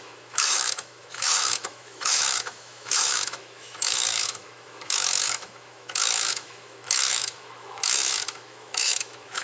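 Socket ratchet wrench clicking on its back-strokes, about one short rattle a second, as a 5/8 socket unscrews the fluid inlet fitting of a Lynx 100C spray gun.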